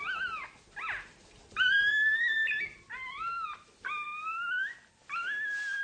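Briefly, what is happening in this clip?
Russian Toy terrier puppy crying in distress during tail docking.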